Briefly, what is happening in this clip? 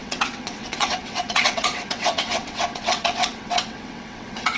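Utensil clinking and scraping irregularly against a stainless steel skillet as condensed cheddar cheese soup is stirred into cooked ground beef, some strikes ringing briefly.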